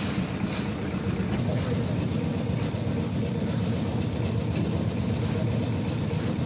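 Engine of heavy construction machinery running steadily at a low, even rumble, with a short hiss at the very start.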